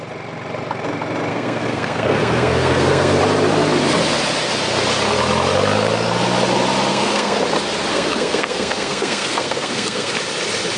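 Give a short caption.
Off-road buggy's engine revving, its pitch rising and falling as it passes close and pulls away, dragging a bundle of logs along a dirt track. A steady scraping, rushing noise of logs and tyres on the ground runs under it.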